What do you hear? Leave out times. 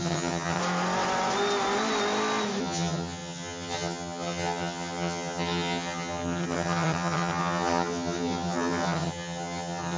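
Opel Corsa rally car engine heard from inside the cabin, revving up hard and falling away again and again as the car accelerates out of corners and slows into them, with deep drops in pitch several times.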